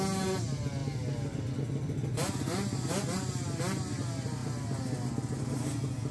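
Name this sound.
motorcycle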